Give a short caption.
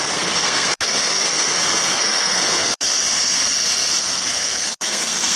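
Rushing water of a forest waterfall and stream cascading over rocks, a steady rush.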